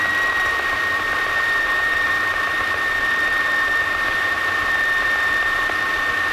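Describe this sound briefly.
Light single-engine aircraft's piston engine and propeller running at low taxi power, heard from inside the cockpit.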